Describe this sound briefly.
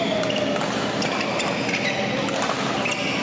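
Badminton rally: repeated sharp racket strikes on the shuttlecock and brief squeaks of shoes on the court floor, over a steady background hum in a large hall.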